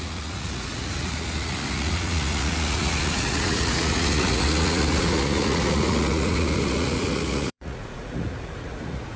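An ambulance truck driving through deep floodwater: its engine runs under a rushing wash of spraying water that swells as it approaches and is loudest as it passes. After a sudden cut near the end, the quieter low rumble of a car driving, heard from inside the car.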